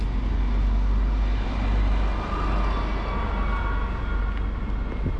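Road vehicle noise: a steady low engine and road rumble, with a faint steady whine through the middle.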